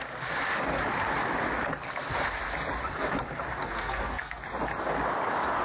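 Water rushing and splashing along the hull of a Contender sailing dinghy moving at speed through chop, with irregular sharp slaps of spray.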